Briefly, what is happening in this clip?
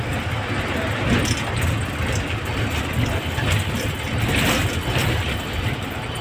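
Hino bus driving at speed, heard from inside the cabin: a steady low engine rumble mixed with road and wind noise.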